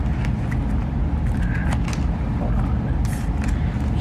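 Photocards and clear plastic binder sleeves being handled, with scattered light clicks and rustles as a page is turned near the end. Under it runs a steady low rumble that is louder than the handling.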